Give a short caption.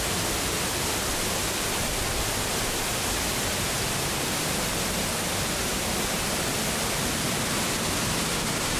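Small waterfall pouring into a shallow rocky pool, a loud steady rushing of falling and splashing water.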